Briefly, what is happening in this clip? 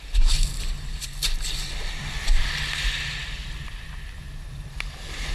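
Wind rumbling on the microphone.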